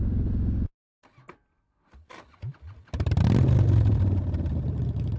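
Motorcycle engine running on the road, cut off abruptly about half a second in. After a near-silent gap with a few faint clicks, a motorcycle engine starts up loudly about two and a half seconds in, peaks briefly and then keeps running steadily.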